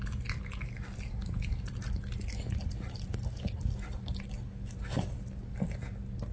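Small curly-coated dog chewing and gnawing on a dog chew: a run of faint, irregular clicks and crunches, with two sharper clicks a little past halfway.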